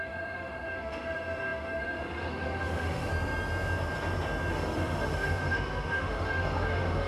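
Freight cars, black tank cars and a gondola, rolling slowly past over jointed track with a low rumble that grows louder in the middle. A steady high-pitched tone runs throughout, and a faint whine rises in pitch partway through.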